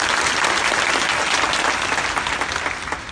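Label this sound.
crowd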